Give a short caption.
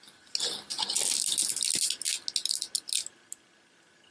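Glass bead necklace clicking and rattling as its beads knock together while it is handled and lifted.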